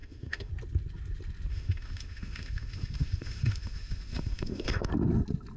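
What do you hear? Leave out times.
Muffled underwater sound as a free-diver swims with fins: a steady low rushing and gurgling of water.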